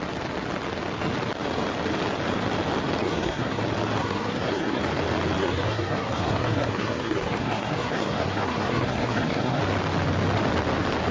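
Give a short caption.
Heavy monsoon rain pouring steadily onto a flooded street.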